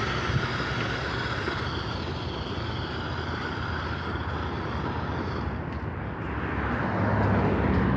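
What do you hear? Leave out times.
New Bright 1:8 RC Wrangler 4x4 driving, its small electric motor and gearbox whining under a gritty scrape of tyres on pavement and snow.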